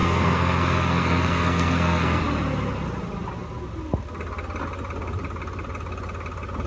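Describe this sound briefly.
Tractor diesel engine running.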